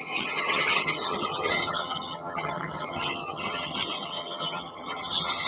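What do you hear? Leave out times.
Gas welding torch flame hissing steadily as it welds brass with a filler rod.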